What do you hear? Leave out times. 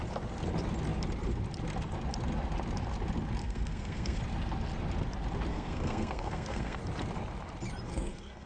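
Jeep driving over a rough dirt trail, heard from inside the cab: engine and tyre noise with steady rattling and knocks from the bumpy ground.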